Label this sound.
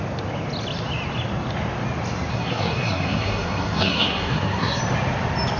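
birds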